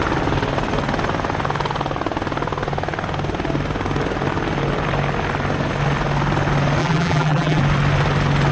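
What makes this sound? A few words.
helicopter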